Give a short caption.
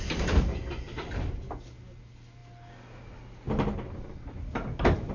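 Inside a JR East 205 series commuter train: a low steady hum.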